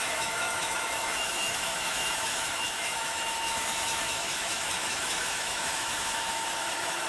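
Live improvised soundscape evoking textile spinning machinery: a loud, steady, dense mechanical noise with several high held tones running through it, unchanging in level.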